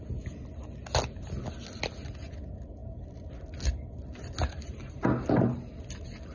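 Small utility knife blade slicing and scraping through packing tape on a cardboard card mailer, with paper rustling as it is handled. It comes as a handful of short scrapes and rips, loudest about five and a half seconds in.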